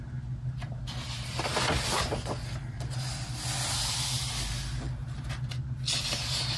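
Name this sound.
paper page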